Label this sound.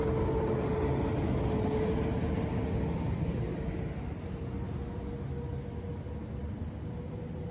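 train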